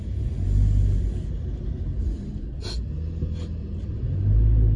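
Low engine and tyre rumble inside the cabin of an off-road vehicle driving over desert sand. It swells twice, about a second in and again near the end. A short sharp click comes about three seconds in.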